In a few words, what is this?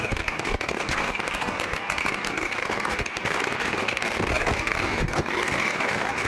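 firecracker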